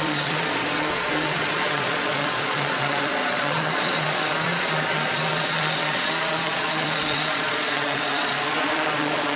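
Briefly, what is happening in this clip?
Quadcopter drone's electric motors and propellers humming steadily in flight, the pitch drifting a little as it manoeuvres.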